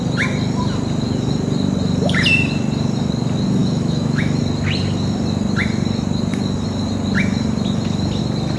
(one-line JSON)
{"title": "Villa Tunari, Bolivia - Birds on Villa Tunari", "date": "2007-01-20 17:00:00", "description": "Couple of Birds singing in Villa Tunari", "latitude": "-16.97", "longitude": "-65.42", "altitude": "310", "timezone": "America/La_Paz"}